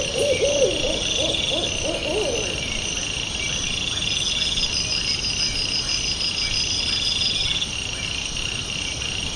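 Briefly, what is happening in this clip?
An owl hooting.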